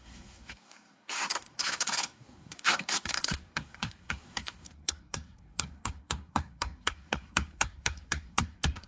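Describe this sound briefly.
Adhesive seam tape pulled off its roll in two rasping bursts.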